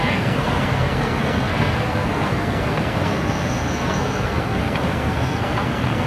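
Steady low rumbling background noise, like distant traffic or wind on the microphone, with a faint thin high whistle about halfway through.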